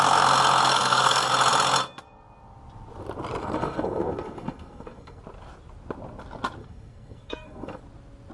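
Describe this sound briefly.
Battery-powered impact wrench hammering on a mower blade bolt under the deck.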